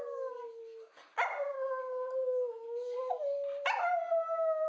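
Miniature Pinscher howling. One howl trails off about a second in, then two more long howls follow, each starting sharply and sliding down in pitch; the last is still going at the end.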